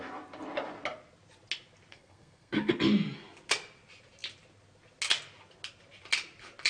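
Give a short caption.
Kitchen scissors cutting through a king crab leg shell.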